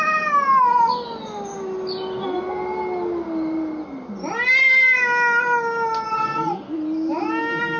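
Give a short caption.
Two tomcats yowling at each other in a standoff, a run of long wailing calls that rise and fall in pitch, one after another and at times overlapping. These are the threat yowls of rival males squaring off before a fight.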